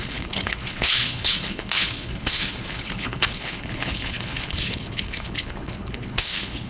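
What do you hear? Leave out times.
Crinkly clear plastic wrapper squeezed and rubbed by hand, in a dozen or so sudden rustling crackles at irregular intervals.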